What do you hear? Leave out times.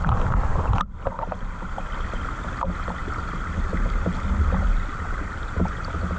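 Flowing water of a small stream heard underwater: a muffled, steady rush with scattered faint ticks.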